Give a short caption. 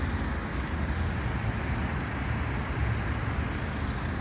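Steady outdoor rushing noise with wind buffeting the microphone, rumbling unevenly, and a few faint knocks.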